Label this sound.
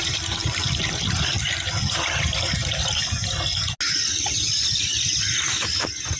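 pouring liquid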